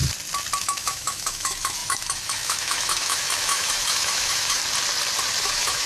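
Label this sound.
frying pan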